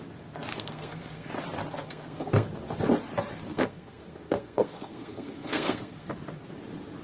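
Cardboard knife box being picked up and turned over, with a soft rustle of the plastic mailer bag about half a second in, then a string of light taps and knocks from the box being handled.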